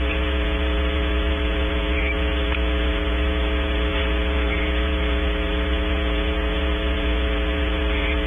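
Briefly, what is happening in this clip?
Steady, faint electrical hum made of several fixed tones, with a few soft ticks now and then.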